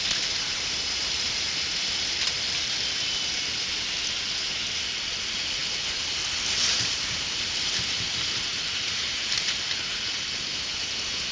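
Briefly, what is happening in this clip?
K'NEX model roller coaster running.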